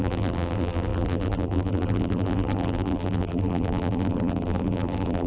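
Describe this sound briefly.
2008 Yamaha R6's inline-four engine running under steady throttle.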